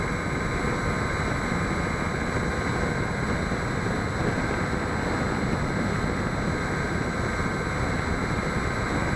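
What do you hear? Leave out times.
Motor and pusher propeller of a small twin-boom RC plane running in flight, with air rushing over an onboard keychain camera.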